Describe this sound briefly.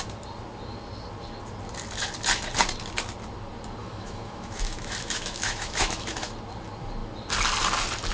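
Foil wrappers of trading card packs crinkling and tearing as they are opened. It comes faintly in short spells.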